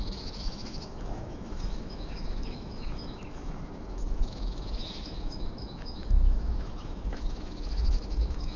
London, UK - Filter bed birds
Morning dog walk through the filter beds capturing the birdsong